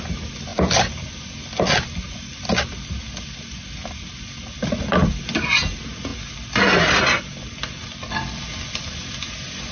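Chef's knife chopping mini bell peppers on a cutting board, four sharp strokes in the first three seconds, then a couple of knocks about five seconds in. About seven seconds in, a short burst of sizzling as the chopped peppers hit the hot pan with the onions, which go on frying with a faint sizzle.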